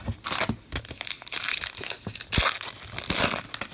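Foil trading-card pack wrapper crinkling and being torn open, in a run of uneven rustles. A sharp knock a little past halfway is the loudest sound.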